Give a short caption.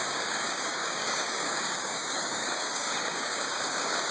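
Waterfall: white water rushing steadily over rocks.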